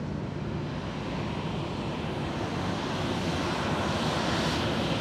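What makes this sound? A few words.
jet airliner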